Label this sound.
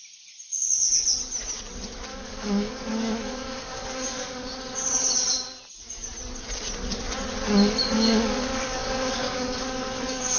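bee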